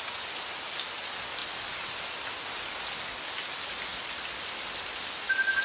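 Steady rain falling, an even hiss dotted with faint drop ticks. A held high tone comes in near the end.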